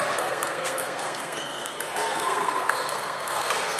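Table tennis balls clicking off tables and paddles around a busy hall, with a few short ringing pings at different pitches.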